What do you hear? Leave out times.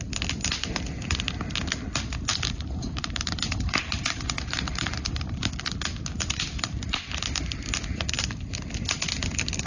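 Wood campfire crackling with dense, rapid sharp pops.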